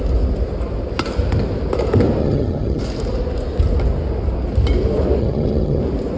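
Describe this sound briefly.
Badminton rally.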